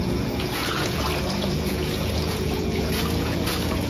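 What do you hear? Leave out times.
Steady trickle of running water, with a steady low hum beneath it and a few sharp clicks.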